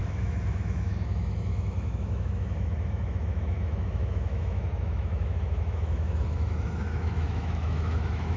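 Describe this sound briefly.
Swaraj 855 tractor's three-cylinder diesel engine running steadily, heard close by, with a combine harvester working alongside. A deep, even engine hum with a broad mechanical hiss over it and no breaks.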